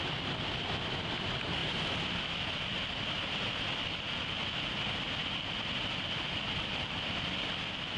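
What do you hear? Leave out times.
Waterfall cascading over rocks: a loud, steady rush of falling whitewater, even throughout.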